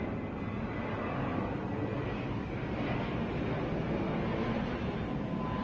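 Twin-engine jet airliner flying overhead, its engines making a steady noise.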